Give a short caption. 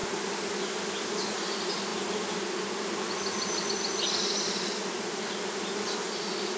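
Steady hum of a mass of Italian honeybees just shaken from a package into an open hive box.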